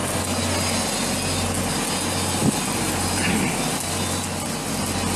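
Continuous dense crackling of arc welding over a steady low hum, with a single knock about two seconds in.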